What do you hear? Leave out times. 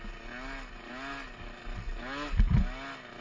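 Small youth dirt bike engine revving up and easing off again and again as the throttle is worked, over rough ground.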